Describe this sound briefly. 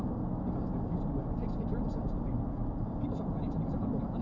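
Steady road and tyre noise of a car at highway speed, heard from inside the cabin.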